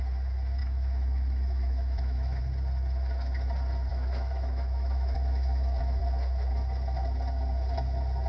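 Skid steer engine running steadily while its Harley rake attachment works the gravel driveway, with a continuous low hum and a mid-pitched drone that grows slightly stronger as the machine comes closer.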